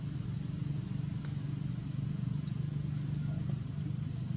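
A steady low engine drone, like a motor running at idle, with a fast flutter.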